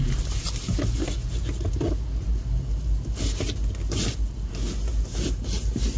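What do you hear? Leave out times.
Rubber trim strip being pressed and run into a plastic dashboard gap with fingertips and a plastic fitting tool: irregular small clicks, taps and rubbing scrapes over a low steady rumble.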